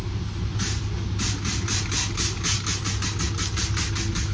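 Trigger spray bottle of soapy water being squeezed over and over: a quick run of short hissing squirts, about five or six a second, starting about half a second in. A low steady hum sits underneath.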